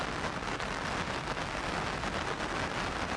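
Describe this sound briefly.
Rain falling steadily: an even hiss of many drops that holds without a break.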